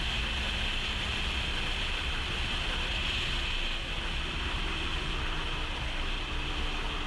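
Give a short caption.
Kawasaki Z750 inline-four engine running at steady highway cruise, heard through a GoPro under heavy wind rush and buffeting.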